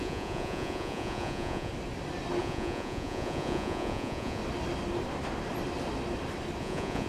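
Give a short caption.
Covered hopper cars of a freight grain train rolling steadily past, steel wheels running over the rails with a continuous rumble, occasional sharp clicks and a steady tone underneath.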